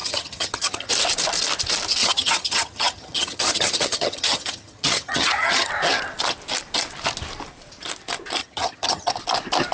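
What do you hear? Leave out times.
A blade scraping the scales off a snakehead fish against wet concrete.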